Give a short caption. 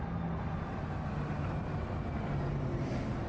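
Seagrave fire engine's siren sounding while the truck responds: it winds up quickly.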